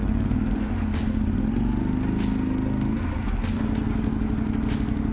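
Honda Varadero 125's small V-twin engine running at low speed as the motorcycle rolls to a stop, then idling steadily. Scattered sharp ticks sound over the engine throughout.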